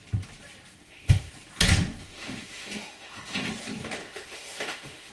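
A front door shutting with a heavy thump about one and a half seconds in, among footsteps and small knocks.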